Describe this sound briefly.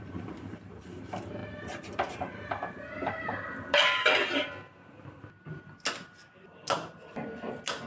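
Kitchen work sounds: a metal spoon clinking and scraping as it stirs milk in a steel pan.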